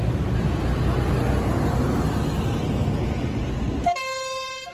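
Tractors driving close past with a heavy, steady engine and tyre rumble. About four seconds in, the rumble cuts off abruptly and a vehicle horn toots a short run of notes.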